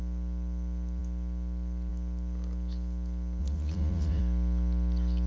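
Steady electrical mains hum with a stack of overtones, stepping up in loudness about three and a half seconds in, with a few faint clicks.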